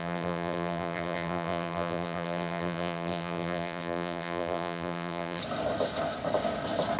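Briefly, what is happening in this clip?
Cooking oil poured from a bottle into an empty pan: a faint, steady trickle. One sharp knock.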